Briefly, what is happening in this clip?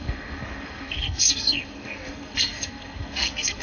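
Pet budgerigar singing its warble: a string of short, high chirps and squeaks.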